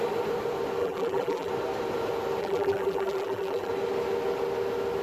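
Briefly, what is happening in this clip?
Corn-snack production line machinery running: a steady mechanical drone with two close hum tones that trade strength now and then, over a constant machine noise.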